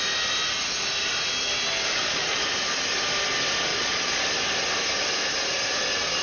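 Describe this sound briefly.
Evolution Rage 2 multipurpose chop saw cutting through steel frame stock.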